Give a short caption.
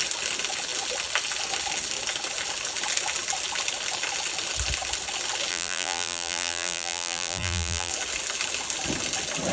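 Waterfall spilling down a mossy rock face into a pool: a steady hiss of falling and splashing water.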